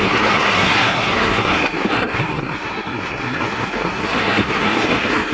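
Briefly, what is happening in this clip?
Fire truck engine and water pump running steadily under load, a loud, even rushing drone.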